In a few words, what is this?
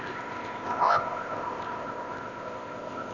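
goose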